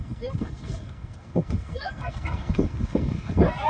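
Low rumble of wind on the microphone with a few faint voice fragments, then a loud, high-pitched excited voice starts near the end as a fish is reeled in.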